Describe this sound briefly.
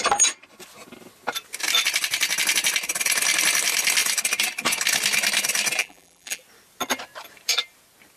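Steel gears and metal parts clinking and knocking as they are handled and fitted into an aluminium gearbox casing.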